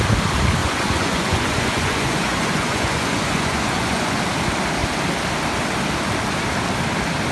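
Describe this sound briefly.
Steady rushing of a fast mountain stream tumbling over boulders in whitewater cascades.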